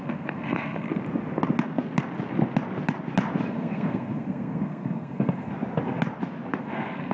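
A fireworks display: shells bursting with many sharp bangs and crackles in quick, irregular succession.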